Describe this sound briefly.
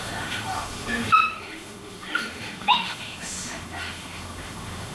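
Small dogs playing and barking.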